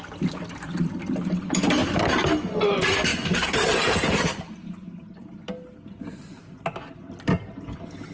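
Water running from a tap into a big pot, a rushing spell of about three seconds starting a second in, then a shorter gush near the end, with a few sharp knocks in between.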